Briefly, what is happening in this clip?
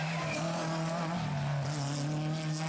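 Rally car engine running hard at high revs.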